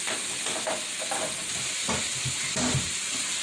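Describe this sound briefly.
Ground beef and onions frying in a stainless steel skillet, a steady sizzle. Scattered short knocks and scrapes of a utensil against the pan are heard as the meat is stirred and broken up.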